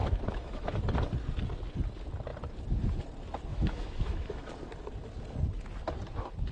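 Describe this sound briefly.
Rigid cyclocross bike rattling over a rough dirt trail: irregular knocks and clicks from the frame and parts as the tyres hit stones and roots, over a constant low rumble of tyre and wind noise on the handlebar-mounted camera.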